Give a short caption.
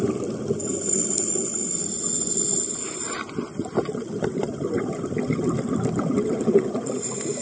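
Scuba diver breathing through a regulator.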